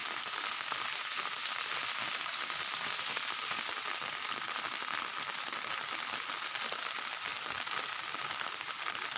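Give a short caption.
Steady rain falling on a wet concrete rooftop and its surroundings, an even dense hiss that does not let up.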